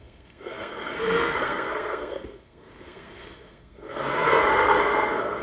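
A man's slow, audible breathing through the nose: two long breaths, each about two seconds, with a short pause between them.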